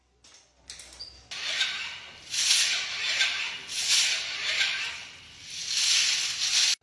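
Electric hand dryer blowing air, a loud hiss that swells and ebbs several times and cuts off suddenly near the end.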